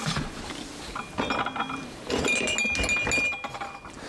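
Mugs clinking against each other in a wooden kitchen drawer as it is handled and slid. A single knock comes about one and a half seconds in, then a run of ringing clinks.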